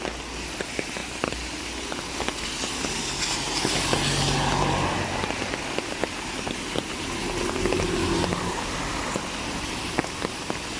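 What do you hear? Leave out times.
Rain falling on a fabric umbrella held overhead: many small, irregular drop ticks over a steady hiss of rain.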